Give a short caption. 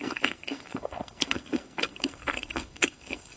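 Close-miked chewing of a mouthful of shumai pork dumplings, a dense run of wet mouth clicks.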